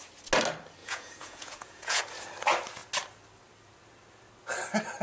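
Handling noises as a worn cloth cap is moved and laid down on a table: a sharp knock about half a second in, then rustling and light bumps. A short low sound follows near the end.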